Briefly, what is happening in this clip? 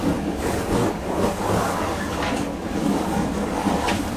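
A moving train running on the rails: a steady low rumble with irregular clicks and knocks.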